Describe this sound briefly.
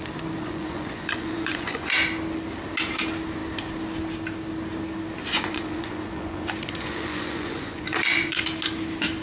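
A steel-fitted knife and its wooden scabbard being handled on a leather-covered bench: sharp metal clicks and knocks.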